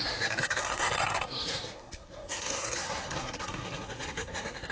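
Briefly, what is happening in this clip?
Sharpie felt-tip marker drawing on paper: a faint scratchy rubbing in several long strokes with short pauses between them.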